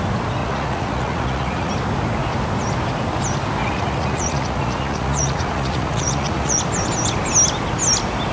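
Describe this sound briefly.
Steady low hum of distant traffic with birds calling over it: a few faint calls.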